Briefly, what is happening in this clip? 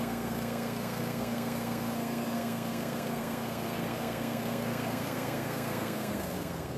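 Briggs and Stratton single-cylinder lawnmower engine starting and running, now that the shorted metal spark plug cap has been removed and spark restored. It catches at once and revs up, runs at a steady speed.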